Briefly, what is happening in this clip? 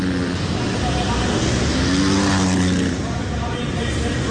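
A pack of 450cc single-cylinder four-stroke flat-track motorcycles racing on an indoor dirt track, engines revving up and down as the bikes pass through the turn, echoing in the large hall.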